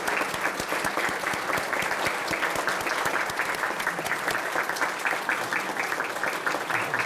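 Audience applauding: a roomful of people clapping steadily and densely.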